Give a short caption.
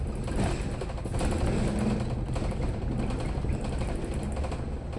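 Inside a double-decker bus under way.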